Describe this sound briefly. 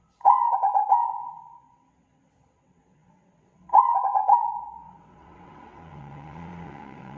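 Zebra dove (perkutut) cooing.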